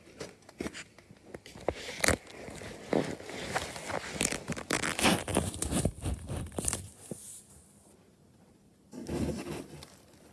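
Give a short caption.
A rabbit rummaging in and chewing dry hay.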